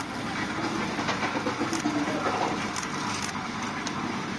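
Railway turntable turning with the C61 20 steam locomotive on it: a steady mechanical rumble and grinding, with scattered clicks and knocks.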